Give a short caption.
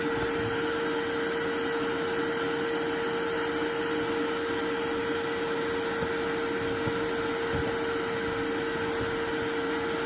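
A small electric blower or fan motor running steadily, a constant whir with an even hum.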